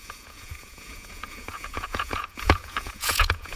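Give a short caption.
A sled sliding fast over packed snow.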